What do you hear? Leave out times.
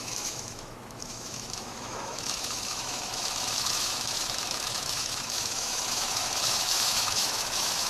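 Small magnets poured into a clear plastic tube and rattling as they run down it.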